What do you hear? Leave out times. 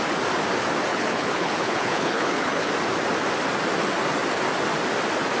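River water rushing, a steady unbroken sound with no changes.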